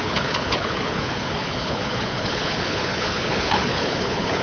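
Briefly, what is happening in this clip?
Tatra T4SU tram running, with a steady rumble.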